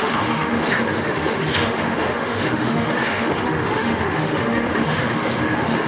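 Running tap water pouring steadily through a cloth bag of soaked whole moong beans to rinse them, with a few faint ticks.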